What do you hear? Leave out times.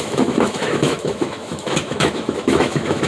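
Rummaging through a box of makeup products: packaging knocking and clacking together in irregular light taps, with some rustling.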